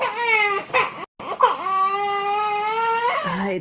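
A young child crying: a short cry, then after a brief break a long, high, held wail.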